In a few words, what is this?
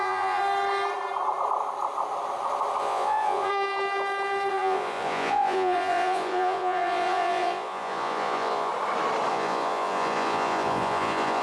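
train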